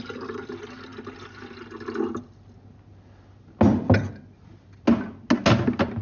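Water pouring from a jug into the plastic water tank of a De'Longhi Magnifica S Smart coffee machine for about three seconds. In the second half, several sharp knocks and clicks of the jug being put down and the plastic tank being handled; these are the loudest sounds.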